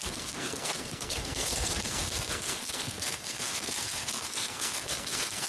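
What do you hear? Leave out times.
Footsteps crunching and rustling through dry fallen leaves on the forest floor.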